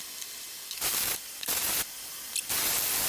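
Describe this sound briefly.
Vacuum cleaner with a round dust-brush nozzle running, a steady rushing hiss as it sucks up cutting debris from the workbench.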